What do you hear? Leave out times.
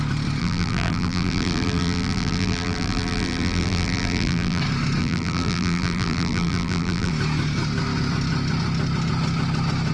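IZh Planeta 4 motorcycle's single-cylinder two-stroke engine running steadily.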